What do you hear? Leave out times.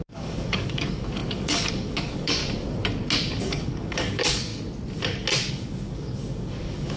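Painted wooden beads of a bead maze toy clacking against one another and the wire loops as they are slid along.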